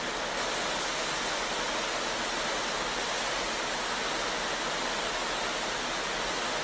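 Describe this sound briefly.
Ship's wake churning behind the stern: a steady, even rushing noise with a low hum beneath it.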